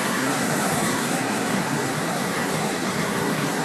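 Steady city traffic noise, an even wash of sound, with a faint constant hum underneath.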